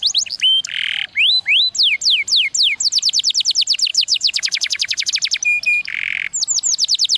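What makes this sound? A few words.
canary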